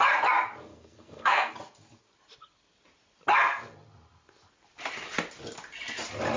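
French bulldog barking: three sharp single barks a second or two apart, then a busier stretch of barking and growling from about five seconds in.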